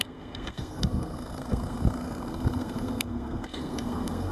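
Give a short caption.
Road traffic: vehicle engines idling and moving slowly, a steady low hum throughout, with wind rumbling on the microphone and a few sharp knocks.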